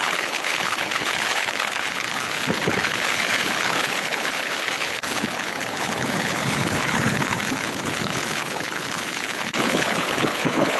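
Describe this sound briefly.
Storm-driven surf: a steady rush of waves breaking.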